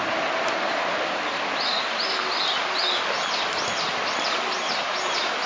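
A songbird singing a run of short, high, arched notes repeated about two and a half times a second, starting about one and a half seconds in, over a steady outdoor hiss of background noise.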